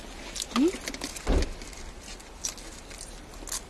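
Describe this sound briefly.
Small scattered clicks and crackles of a hard-boiled black egg's shell being cracked and peeled by hand.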